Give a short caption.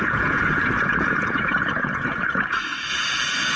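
Scuba diver breathing underwater through a regulator.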